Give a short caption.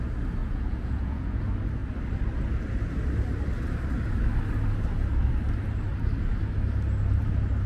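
Street traffic.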